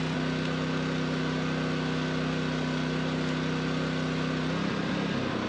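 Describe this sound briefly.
Arc welder welding a steel pintle plate onto a trailer tongue: a loud, steady hum with crackling.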